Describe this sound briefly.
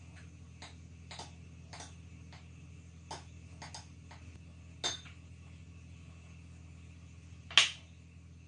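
Metal fork and spoon clinking and scraping against a ceramic bowl while coating small cookie balls in melted chocolate. There are light scattered clicks.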